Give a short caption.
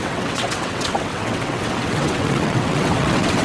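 Steady rain falling, with many sharp drop ticks over an even hiss.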